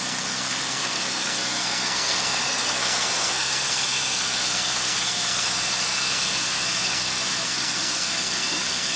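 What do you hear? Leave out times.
Jaguar E-type's 5.3-litre V12 engine idling steadily.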